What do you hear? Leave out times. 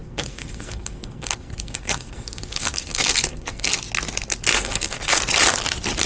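Foil trading-card pack wrappers crinkling and tearing as packs are ripped open and the cards handled, in irregular rustling bursts.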